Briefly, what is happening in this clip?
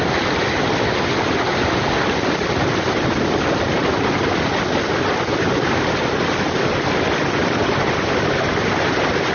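Water rushing steadily along the bow of a moving boat as it pushes through the river, swelling briefly a couple of times.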